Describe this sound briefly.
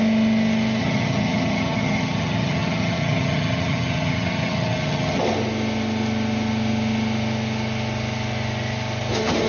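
Textile rag hydraulic baler's motor and pump running with a steady hum, its tone changing as the ram works.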